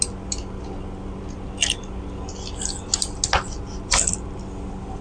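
Scattered small plastic clicks and taps as the parts of a Club Car golf cart forward/reverse switch are handled and fitted back together. The two loudest knocks come about three and a half and four seconds in.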